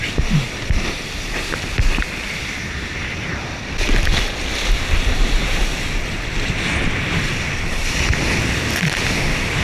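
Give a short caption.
Broken surf and whitewater hissing and splashing close to a surfboard-mounted action camera, with wind buffeting the microphone.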